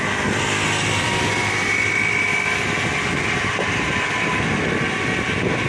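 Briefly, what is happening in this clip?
City traffic heard from a moving bicycle: a steady rush of street noise.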